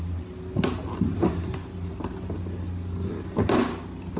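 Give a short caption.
Hand rivet gun being pumped to set a pop rivet through a padeye: a series of sharp metallic clicks and clacks at uneven intervals.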